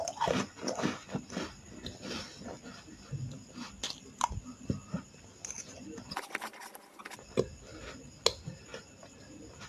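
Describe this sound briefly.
Crunchy cardamom-flavoured biscuits being bitten and chewed: a stream of faint, crisp crunches and clicks.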